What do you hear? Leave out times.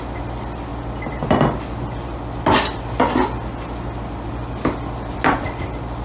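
Kitchen knife knocking and scraping against a plastic cutting board and a ceramic plate while cut Chinese broccoli leaves are gathered onto the plate. About seven sharp, irregular knocks.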